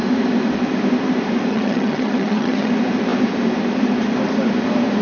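Ventilation blower running steadily, a constant low hum under a rush of air.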